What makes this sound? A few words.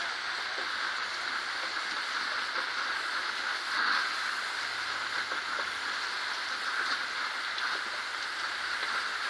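welding torch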